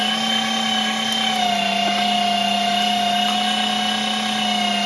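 LEM Mighty Bite electric meat grinder running under load, grinding seasoned deer meat: a steady motor hum with a high whine over it, its pitch dipping slightly about one and a half seconds in.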